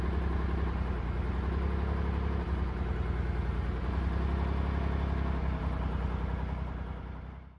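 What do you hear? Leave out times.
Mitsubishi 3000GT VR-4's twin-turbo 6G72 V6 idling steadily.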